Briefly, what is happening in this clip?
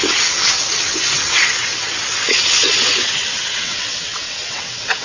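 Chopped onions, green chillies and curry leaves sizzling in hot oil in a metal pot, softening gradually, with a metal ladle scraping and clinking against the pot as they are stirred. The onions and chillies are being sautéed before the meat goes in.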